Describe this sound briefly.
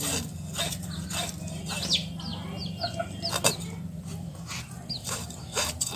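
Chickens clucking, over many quick scraping and knocking strokes as a snakehead fish is scaled and cut against a boti blade.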